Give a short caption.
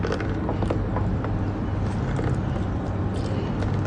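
Small handling sounds of limes being squeezed by hand over a plastic bowl.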